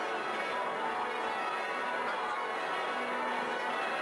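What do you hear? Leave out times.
The bells of Magdalen College tower ringing changes, many bells sounding in an unbroken, overlapping peal.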